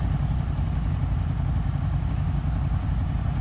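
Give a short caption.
Car on the move.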